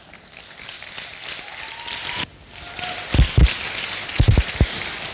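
Thin, scattered clapping and murmur from a large seated audience in a hall, building after about half a second: a weak, half-hearted round of applause. A few dull low thumps come in the second half.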